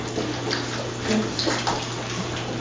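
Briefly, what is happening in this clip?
Three-week-old Labrador retriever puppies lapping and slurping wet gruel from shallow pans: irregular small wet smacks and slurps, over a steady low hum.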